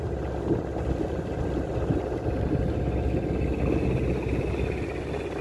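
Small boat's outboard motor running steadily, a low rumble with a faint high whine that comes in about halfway through.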